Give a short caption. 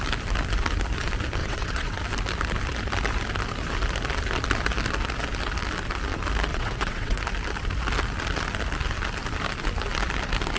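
Steady rain falling, a continuous patter of many small drop ticks over a low rumble.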